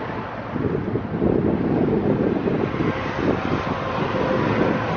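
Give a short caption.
Outdoor road-traffic noise with vehicles swelling past and fading, over a steady hum.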